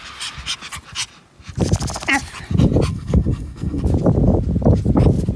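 Petit Brabançon puppy panting while playing, with two short falling whimpers early on. The panting turns louder and heavier about one and a half seconds in.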